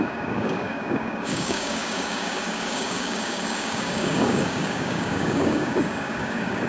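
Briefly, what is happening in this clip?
ČD class 471 CityElefant double-deck electric unit pulling into the platform and braking to a stop, with wheel and brake squeal over the rumble of the cars.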